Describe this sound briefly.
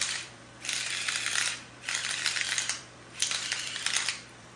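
Seasoning mill grinding salt or pepper onto raw haddock fillets, in four short bursts of gritty crackling.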